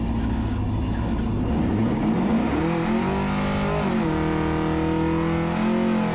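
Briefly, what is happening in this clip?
Fox-body Mustang drag car's engine heard from inside the stripped cabin.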